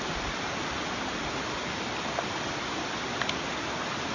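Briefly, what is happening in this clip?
Steady rush of flowing river water.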